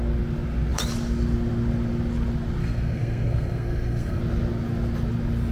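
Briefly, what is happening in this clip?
Scattered clapping dies away.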